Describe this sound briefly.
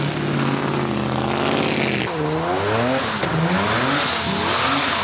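Hyundai Genesis Coupe drift cars sliding sideways, engines revving hard and swinging up and down in pitch over the hiss and squeal of tyres spinning into smoke.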